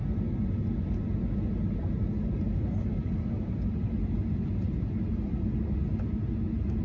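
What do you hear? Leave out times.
Steady low rumble inside the cabin of a Boeing 737-800 taxiing on its CFM56-7B engines.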